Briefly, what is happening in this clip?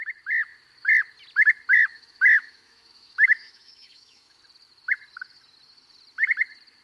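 European bee-eaters calling.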